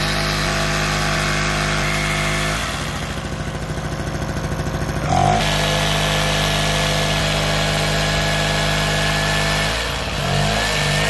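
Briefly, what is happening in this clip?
Small XG 950 portable generator's two-stroke engine running steadily just after being started, its note wavering and picking up again briefly a few times.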